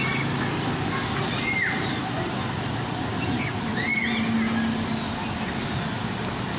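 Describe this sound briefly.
Small birds chirping in short, arching calls scattered through, over a low steady background hum.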